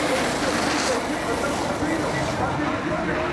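Crowd of spectators cheering and shouting, a steady dense din with many voices overlapping.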